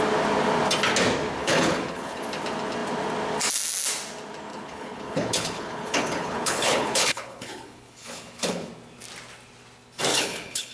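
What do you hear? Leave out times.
Metalworking on a pickup truck's steel cab.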